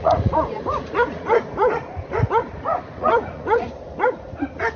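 A puppy yipping and whining over and over, about three short high calls a second, each rising and then falling in pitch.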